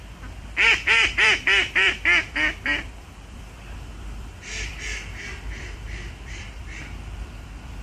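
Duck quacking: a loud run of about nine quacks that grow fainter one after another, then a second, fainter run of quacks about two seconds later.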